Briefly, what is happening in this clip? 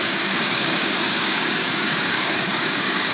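Kärcher electric pressure washer running, its motor humming under the steady hiss of the high-pressure water jet.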